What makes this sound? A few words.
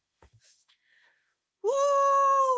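woman's voice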